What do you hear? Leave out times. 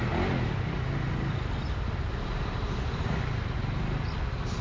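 Traffic noise in a slow-moving jam: engines of trucks and vans running close by, making a steady, loud low rumble.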